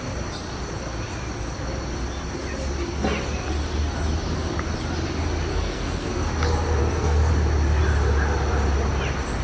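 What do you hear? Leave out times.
Forest ambience dominated by a steady high-pitched insect drone.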